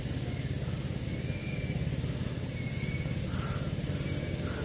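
Grass trimmer running steadily at an even pitch, a continuous mechanical drone with a fast pulsing.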